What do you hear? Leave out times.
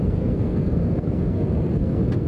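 Airbus A319 jet engines at takeoff thrust, heard from inside the passenger cabin as a loud, steady, deep noise through the takeoff and initial climb.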